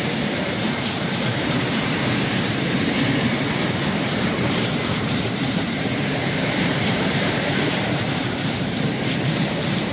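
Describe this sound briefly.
Freight train's open wagons rolling past at close range.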